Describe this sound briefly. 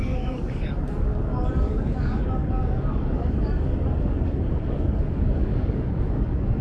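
Wind buffeting the microphone on an open-air rooftop deck, a steady low rumble.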